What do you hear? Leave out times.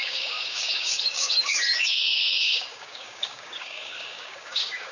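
Songbirds chirping and trilling in repeated short phrases over a steady background hiss.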